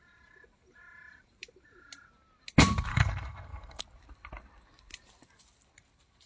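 Butane-fired bird-scaring gas cannon going off once about two and a half seconds in: one loud bang that echoes and fades over about a second and a half. Short bird calls come three times before the bang and twice more near the end.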